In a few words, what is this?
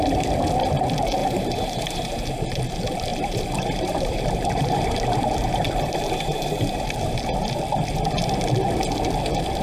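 scuba bubbles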